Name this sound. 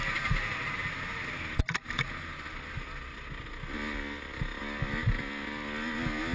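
dirt bike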